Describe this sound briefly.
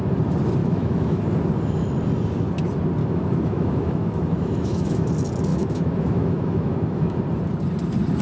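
Steady cabin noise of an Airbus A350-900 in cruise flight, heard from an economy seat: an even, constant rumble of engines and rushing air.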